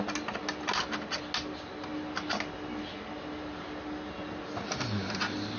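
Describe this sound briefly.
Irregular sharp clicks and taps of fingers handling the plastic and metal parts of an open HP BL460c G6 blade server while seating a small board and connector, over a steady low hum.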